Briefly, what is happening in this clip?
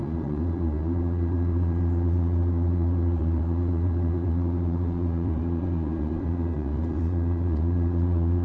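Steady cabin drone of a Boeing 737-900ER's CFM56-7B turbofan engines and airflow during the climb after takeoff, heard from a seat over the wing: a deep, even hum with a faint steady high whine.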